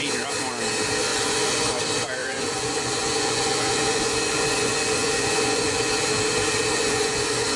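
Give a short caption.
AttiCat insulation blowing machine running with a steady motor tone and rushing air as its shredder slowly beats down a bale of pink fiberglass insulation in the hopper.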